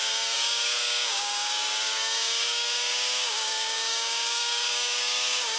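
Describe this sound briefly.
Honda CBR600RR inline-four engine at high revs under hard acceleration.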